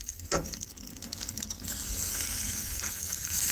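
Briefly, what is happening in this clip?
Butter sizzling and crackling as it melts in a hot stainless steel frying pan, with a knife pushing the pats around. It starts with a couple of sharp clicks.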